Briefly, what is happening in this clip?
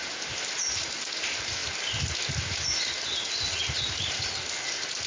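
Heavy rain falling steadily, an even hiss.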